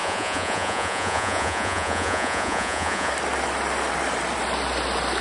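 Creek water rushing steadily over a line of stacked rocks and through a shallow riffle.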